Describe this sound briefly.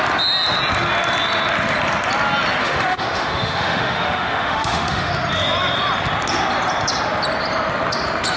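Indoor volleyball rally in a big echoing hall.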